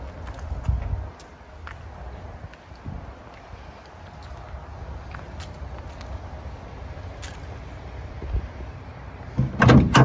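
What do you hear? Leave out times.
Pickup truck body latch and panel clunking.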